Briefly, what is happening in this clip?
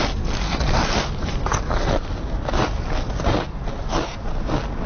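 Biting into and chewing crunchy ice: a dense run of crackling crunches.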